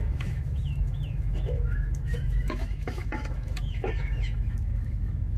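Small birds chirping, with three sharp knocks about half a second apart near the middle, typical of a metal spoon striking a cooking pot while the rice is ladled in. A steady low hum runs underneath.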